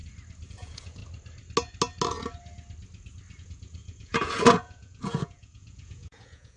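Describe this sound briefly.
Steel cooking pot with an ember-covered lid lifted off a brick fire and set down on the ground: scattered metallic clinks and knocks of pot, lid and cloth.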